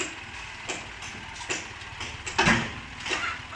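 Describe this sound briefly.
Dump truck engine idling while its tipper body lowers after unloading sand.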